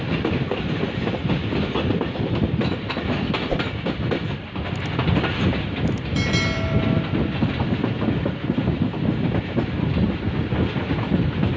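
Passenger coaches of a moving diesel-hauled express train, heard from an open carriage window: a steady rumble and clickety-clack of wheels on rail. A brief pitched tone sounds about six and a half seconds in.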